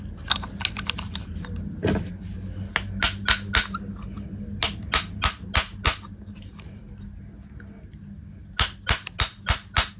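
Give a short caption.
Sharp metallic taps of a hammer on a pin punch against the steel body of a Starrett No. 657 magnetic dial gauge stand, coming in quick runs of four to seven taps. They are driving out the seized magnet, which is starting to move.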